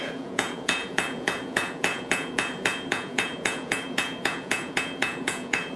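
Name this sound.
hammer on anvil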